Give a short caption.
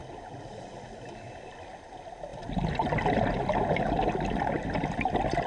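Scuba diver breathing through a regulator, heard underwater. Each breath is a short hiss drawn through the demand valve.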